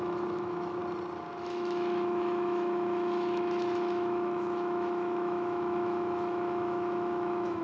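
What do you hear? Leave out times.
Homemade plywood dust collector blower running with a steady, high whine while it pulls in sawdust poured into its intake.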